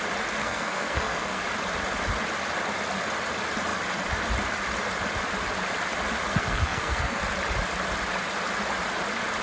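Small creek water trickling and splashing over rock ledges in little cascades: a steady rushing of water that stops abruptly near the end.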